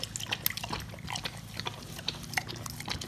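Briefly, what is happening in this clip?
A dog lapping a babyccino (frothed milk) from a ceramic bowl: a steady stream of quick, wet laps and licks, with a low steady hum underneath.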